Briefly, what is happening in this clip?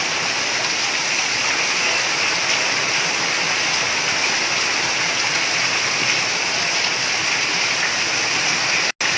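Heavy downpour.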